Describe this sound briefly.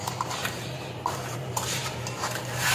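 Metal spoon clinking against a glass bowl while crushed biscuit crumbs are scraped in and pressed down with a plastic cup: a few sharp clinks and several short scraping sounds, over a faint steady hum.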